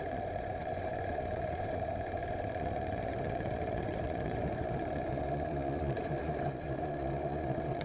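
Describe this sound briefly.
Small single-cylinder gasoline engine of a Jackrabbit mini bike running steadily while riding.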